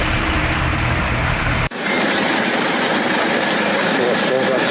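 Steady low rumble of road vehicle noise that cuts off abruptly a little over one and a half seconds in. It is followed by several people talking in the background.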